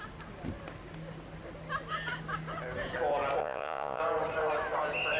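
People talking close to the microphone, louder from about three seconds in, over a faint steady low hum.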